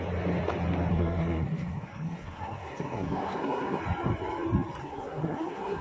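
Road traffic: a motor vehicle's engine gives a steady low hum for about two seconds, then gives way to shifting traffic noise.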